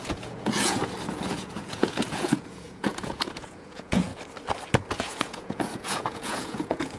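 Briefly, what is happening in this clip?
Sealed cardboard hobby boxes of trading cards being lifted out of a shipping case and set down on a table one after another: irregular knocks and scrapes of cardboard on cardboard and on the tabletop.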